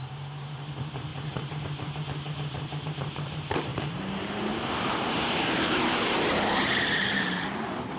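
Turbocharged diesel drag truck: a high turbo whine climbs steadily over a steady engine note, then a sharp crack about three and a half seconds in. After that the engine note rises and the truck grows louder as it accelerates down the strip, loudest about two to three seconds later, and the sound drops off suddenly near the end.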